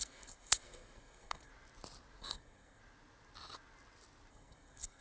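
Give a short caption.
Handling noise: a few scattered light clicks and knocks.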